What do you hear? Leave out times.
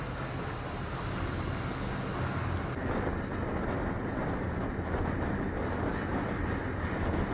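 Loud, steady running noise of a freight train heard up close: a continuous low rumble and rattle of wheels on rail and cars in motion.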